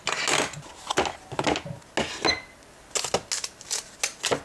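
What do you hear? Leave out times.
Pens, stationery and clear MUJI plastic organizer trays being handled and set into a desk drawer: an irregular run of light clicks, clacks and rattles of plastic against plastic and the drawer bottom.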